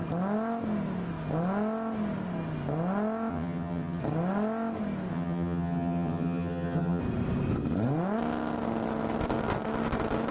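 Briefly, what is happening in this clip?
Audi S2 drag car's turbocharged five-cylinder engine revved in a regular run of rev blips.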